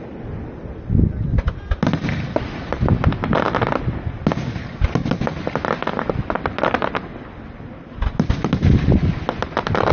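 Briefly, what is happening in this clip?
Aerial firework shells bursting in quick succession, with sharp bangs and clusters of crackling.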